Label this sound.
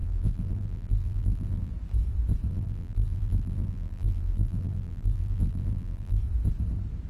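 pulse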